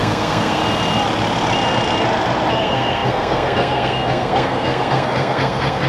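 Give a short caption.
John Deere 4320's turbocharged six-cylinder diesel running steadily.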